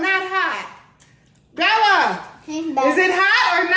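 Only speech: excited, high-pitched voices of a woman and children talking, with a short silence about a second in.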